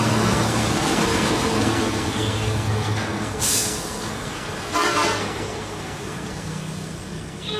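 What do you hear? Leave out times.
Street traffic.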